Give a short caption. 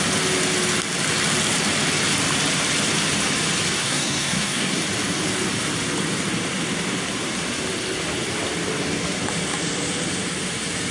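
Steady running noise of model trains on a layout, with a few faint clicks.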